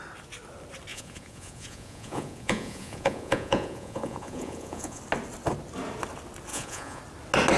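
Plastic push-in retainer clips being pressed into a plastic fender splash shield by gloved hands: scattered light clicks and taps, with a louder cluster of snapping clicks near the end.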